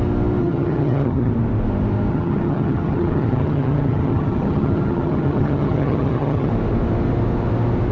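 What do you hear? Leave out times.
Naturally aspirated Toyota 86's flat-four engine running hard, heard from inside the cabin during a track lap, over steady tyre and wind noise.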